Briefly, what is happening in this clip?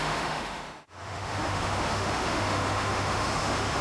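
A JR Shikoku diesel railcar's engine idling with a steady low hum at the platform.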